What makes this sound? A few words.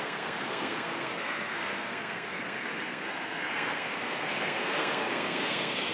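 ocean waves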